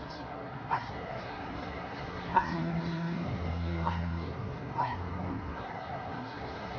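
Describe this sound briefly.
Dove squabs squeaking while a parent feeds them in the nest.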